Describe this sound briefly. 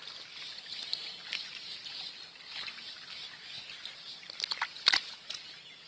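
Wet mud and shallow muddy water squelching and sloshing as hands dig through a drained pond bed for fish.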